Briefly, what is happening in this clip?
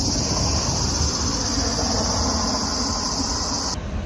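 Insects shrilling steadily in the trees, the drone stepping louder or softer at a few cuts.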